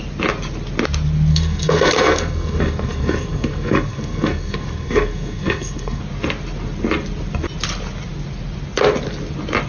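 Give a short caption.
Close-miked ASMR bites and chewing of dry, crumbly white cookies.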